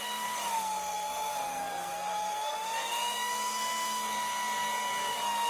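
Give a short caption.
Rapid wooden knocks as a wooden block taps the mitred joints of an octagonal wooden frame together.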